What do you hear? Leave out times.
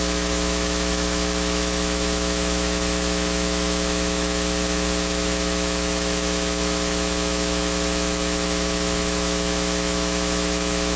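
Steady electrical mains hum with a faint hiss: an even buzz of several fixed tones that never changes.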